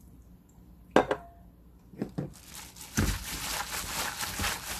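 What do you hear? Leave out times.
Plastic-gloved hands kneading and tossing seasoned dried radish strips in a stainless steel bowl: wet squishing with crinkling of the plastic gloves and small knocks against the bowl. A quiet start with a couple of small clicks.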